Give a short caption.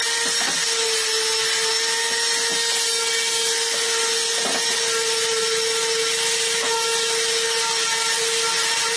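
Corded orbital sander running steadily against plywood.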